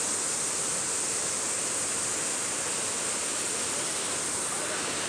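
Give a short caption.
Large waterfall pouring into a rock gorge: a loud, steady rush of falling and churning water.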